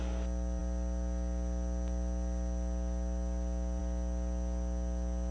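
Steady electrical mains hum with its overtones, at an unchanging level.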